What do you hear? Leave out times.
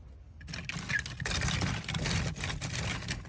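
Dry agarwood chips clattering and rattling against each other as a hand stirs and scoops through a heap of them, a dense run of light clicks.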